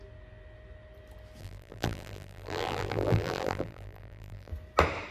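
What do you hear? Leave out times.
Hand-lever grommet press punching a hole through a vinyl banner.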